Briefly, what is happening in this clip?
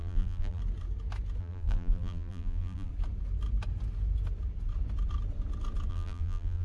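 Road noise heard inside a moving car: a steady low engine and tyre rumble.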